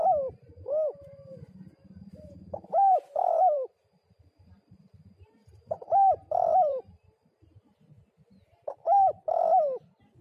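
Spotted dove cooing: four loud coo phrases about three seconds apart, each a few short notes that rise and fall in pitch.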